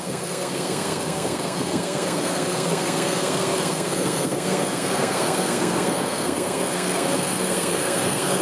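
DJI S1000 octocopter's eight motors and propellers running steadily in flight, a continuous buzzing hum with a thin, high, steady whine over it.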